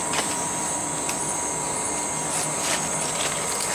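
Steady high-pitched chorus of forest insects, with a fainter steady whine lower down and a few scattered faint clicks.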